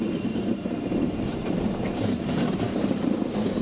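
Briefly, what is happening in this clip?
ICE high-speed train pulling slowly out of the station over curved track and points: a steady rolling rumble with high wheel squeal on the curves and scattered clicks over the rail joints.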